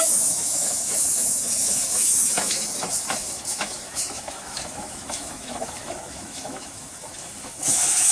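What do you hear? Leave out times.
1917 Kerr Stuart narrow-gauge steam locomotive hissing steam while it runs slowly over pointwork, with clicks from the wheels and track.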